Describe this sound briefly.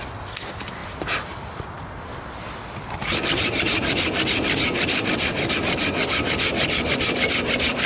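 A few scattered light cracks and clicks.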